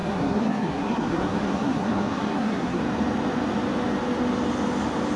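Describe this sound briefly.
Steady rumble and hum of a train, with a few constant tones running through it.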